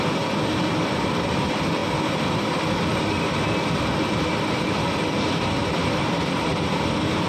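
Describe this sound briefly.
Steady rushing noise of a high-pressure LPG burner heating a large aluminium pot of milk.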